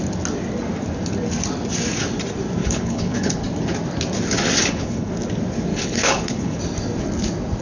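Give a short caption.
Wood fire burning in a metal drum grill, crackling with irregular sharp pops over a steady low hiss. A few louder pops stand out.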